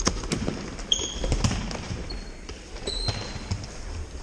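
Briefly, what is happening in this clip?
Soccer ball being kicked during a match: scattered thumps and knocks at an irregular pace.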